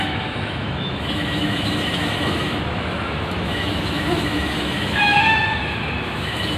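Breath blown through a straw bubbling steadily into the liquid in a glass conical flask: exhaled carbon dioxide being passed into a pink sodium hydroxide and phenolphthalein solution. A short pitched sound rises above it twice, near the start and about five and a half seconds in.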